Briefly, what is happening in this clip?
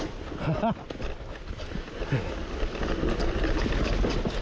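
Mountain bike rolling downhill over leaves, rocks and roots: steady tyre and rattle noise with low rumble on the microphone and scattered knocks from the bike.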